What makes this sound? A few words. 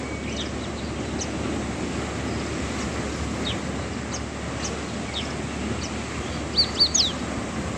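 bird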